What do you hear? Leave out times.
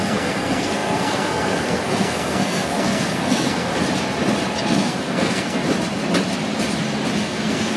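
Horn of an ex-BN EMD GP39-2 diesel locomotive sounding three blasts.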